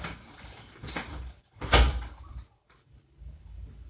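Two bumps, a lighter one about a second in and a louder thud about two seconds in, followed by faint low rumbling.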